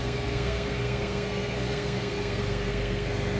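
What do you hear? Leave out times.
Pet grooming dryer blowing through its hose with the nozzle off, on a low setting to fluff-dry a puppy's face: a steady rush of air with a constant hum.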